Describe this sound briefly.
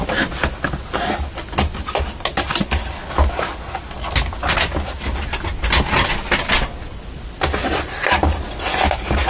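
Cardboard packaging being handled by hand: irregular rustling, scraping and light clicks and taps as box flaps and inserts are pulled open and slid apart, with a few short pauses.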